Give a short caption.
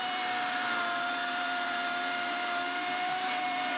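Table-mounted router with a core box bit cutting a half-round groove through a block of wood. The motor's whine drops in pitch and recovers as the bit bites into the wood.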